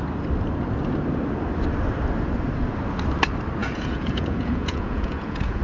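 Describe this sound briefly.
Steady low wind rumble on the microphone.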